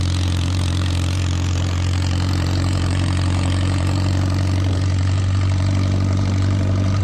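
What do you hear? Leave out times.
McCormick-Deering Super M tractor's four-cylinder gasoline engine running steadily as the tractor travels down the road at an even pace, heard close to its upright exhaust stack.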